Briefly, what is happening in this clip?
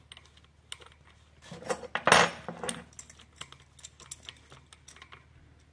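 Scattered metal clicks and clinks of a splined freewheel tool and wrench working a screw-on freewheel as it is tightened onto a Bafang 500 W rear hub motor.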